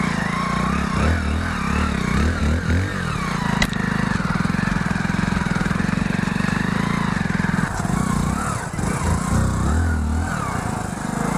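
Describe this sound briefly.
Small motorcycle engine running steadily under way, heard close to the exhaust.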